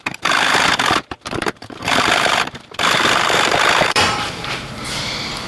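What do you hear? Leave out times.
Hacksaw cutting a black iron pipe, in stretches of quick back-and-forth strokes broken off abruptly several times.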